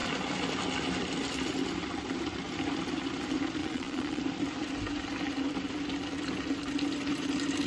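Hot rinse water pouring in a steady stream out of a steel fuel tank into a bucket, splashing continuously as the tank drains after its rinse.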